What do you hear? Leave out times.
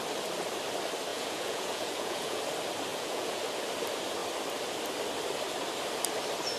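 Steady rush of flowing water, even and unbroken.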